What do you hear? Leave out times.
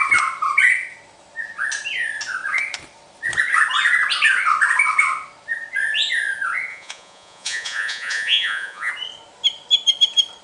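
White-rumped shama singing in varied, loud phrases of whistles and chatters.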